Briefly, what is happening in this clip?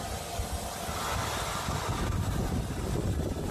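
Rebuilt Bulleid Merchant Navy Pacific 35018 'British India Line' standing with steam up, hissing steadily as steam escapes around its front end.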